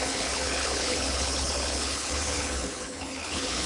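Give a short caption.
Electric drill with a large bit boring into the bone of a deer antler skull cap to countersink the screw holes.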